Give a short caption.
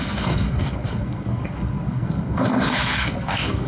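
Handling noise from a plastic blister pack holding a utility knife.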